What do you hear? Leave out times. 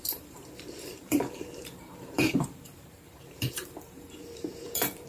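Eating sounds close to the microphone: irregular clinks and scrapes of a metal fork on a ceramic plate of instant noodles, between wet mouth sounds of eating.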